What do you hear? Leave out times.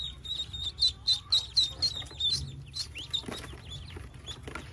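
Newly hatched Pekin ducklings peeping: a rapid, continuous stream of short, high peeps from many chicks at once.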